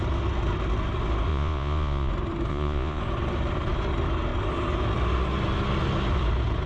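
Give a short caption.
Suzuki FZ 50 moped's small two-stroke single-cylinder engine running while the moped is ridden slowly along a dirt track.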